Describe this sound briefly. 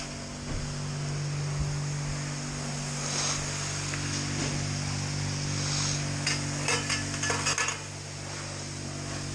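High-pressure washer jet spraying water onto a dirt bike: a loud, steady hiss over a low machine hum.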